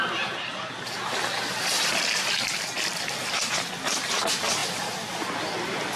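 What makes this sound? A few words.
dry leaves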